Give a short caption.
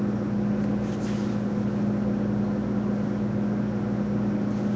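Steady low electrical hum of room tone.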